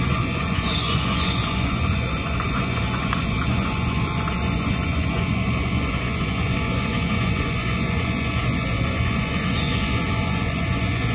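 Handheld battery-powered milk frother whirring steadily in a pitcher of milk, foaming it for a latte.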